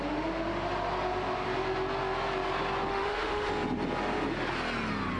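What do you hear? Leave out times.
Off-road 4x4 engine revving, its pitch rising and falling repeatedly under changing throttle.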